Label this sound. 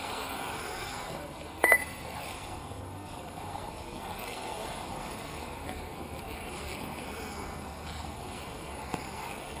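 RC car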